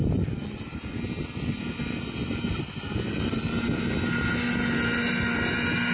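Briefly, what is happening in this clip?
Arctic Cat snowmobile engine running with a steady drone.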